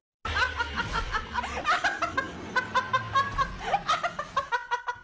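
A woman laughing hard in quick, repeated high-pitched bursts.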